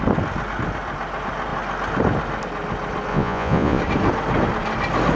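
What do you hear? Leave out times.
Deutz-Allis 7120 tractor's air-cooled Deutz diesel engine running, its revs rising and falling as the tractor drives and works the front loader.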